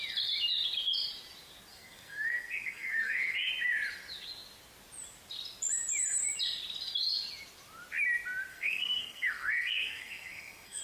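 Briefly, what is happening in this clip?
Small songbirds chirping and singing in runs of quick, high, sliding notes.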